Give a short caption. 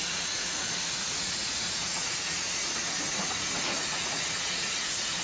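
Steam locomotive blowing off steam.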